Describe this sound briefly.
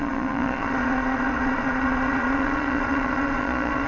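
Sport motorcycle engine heard from on board at racing speed.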